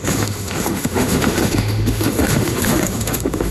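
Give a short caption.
Fishing tackle and packaging being handled: irregular light taps, knocks and rustles, over a low steady hum.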